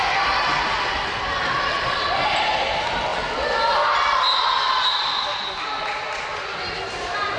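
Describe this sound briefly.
A handball bouncing on a wooden sports-hall floor, amid many high-pitched shouts and calls from the girls' teams, all echoing in a large hall.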